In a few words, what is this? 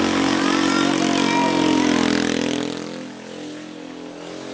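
motorcycle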